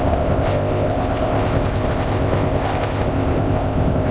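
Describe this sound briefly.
Honda Rebel 500 parallel-twin through a Radiant Cycles Shorty GP slip-on exhaust, running steadily at highway cruising speed over a constant rush of wind and road noise.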